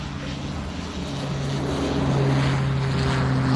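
Airplane engine droning at a steady pitch over a rushing noise, growing louder from about a second in.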